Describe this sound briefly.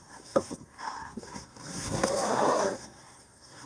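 Cardboard box and styrofoam packing scraping and rustling in irregular bursts as a boxed trolling motor is slid out.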